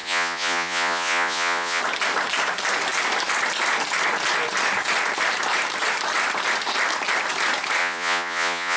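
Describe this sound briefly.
Theatre audience applauding: many hands clapping in a dense, steady stream.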